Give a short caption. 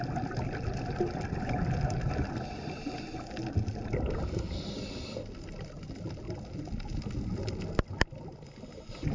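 Underwater sound on a scuba dive: a steady, muffled rush of water with the gurgle of the divers' regulator exhaust bubbles.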